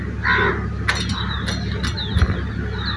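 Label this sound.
crow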